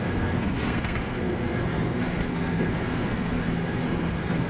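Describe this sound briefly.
Scania K310UB bus running on the road, heard from inside the cabin: its 8.9-litre five-cylinder Scania DC9 diesel and ZF Ecomat six-speed automatic gearbox.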